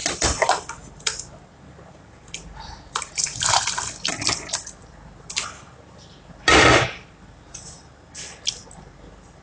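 Cut pieces of sausage dropping into a pot of water: irregular plops and splashes in clusters, with one much louder splash about six and a half seconds in and a few small drips near the end.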